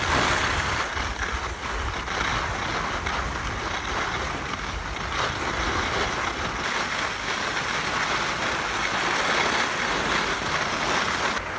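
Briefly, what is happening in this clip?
Salomon skis sliding and scraping over groomed snow on a downhill run, with wind rushing over the microphone.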